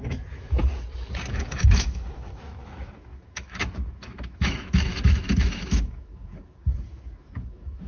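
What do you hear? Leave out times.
Steel tools and parts clinking and rattling as a steering-column lock-plate compressor tool is handled and fitted over the steering shaft.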